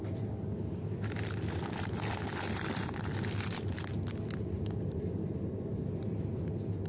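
Plastic wrapper of a pack of dried spaghetti crinkling as it is picked up and handled, loudest for about three seconds starting a second in, then a few scattered crackles. A steady low hum runs underneath.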